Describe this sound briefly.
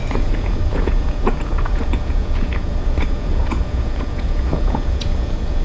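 Close-miked chewing of creamy fettuccine, with many small wet clicks of the mouth.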